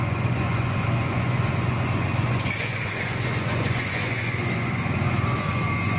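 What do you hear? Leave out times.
Track-laying machine's engine running with a steady low drone as its sleeper gantry crane travels along the flatcars.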